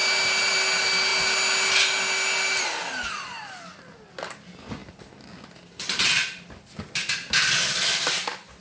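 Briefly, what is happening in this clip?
Handheld electric air pump running steadily with a whine while inflating a vinyl inflatable pool.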